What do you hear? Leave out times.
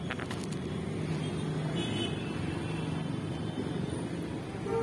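Steady road traffic noise.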